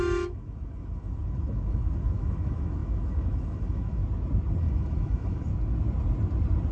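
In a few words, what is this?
truck horn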